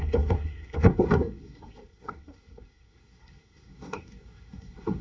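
Brake caliper being worked loose by hand from a front disc brake rotor: two bursts of metal clunks and rattles in the first second and a half, then a few lighter clicks.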